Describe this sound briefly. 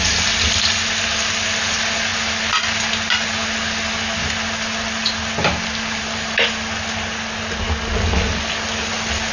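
Diced raw potatoes frying in hot oil in a frying pan.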